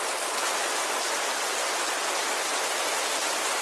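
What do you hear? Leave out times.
Heavy rain falling steadily on tree leaves, an even hiss.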